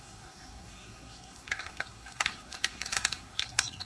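Light plastic clicks and taps from handling a small clock insert's plastic battery back while a battery is fitted. The clicks start about one and a half seconds in and come in quick irregular bunches.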